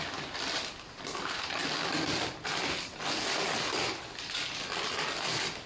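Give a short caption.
Clear plastic bag crinkling and rustling in irregular bursts as a coiled orange hose is worked out of it.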